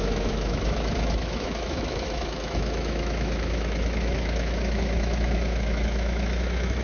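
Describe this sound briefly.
Tractor diesel engine running steadily while pulling a seed drill through tilled soil.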